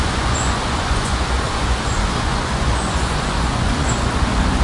Парк отдыха, Київ, Украина - Voices birds & noises street
Мемориальный комплекс Бабий Яр.Пение птиц и шум улицы
Kyiv, Ukraine, 6 September